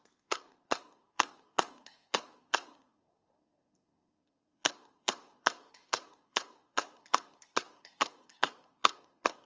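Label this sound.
airsoft pistol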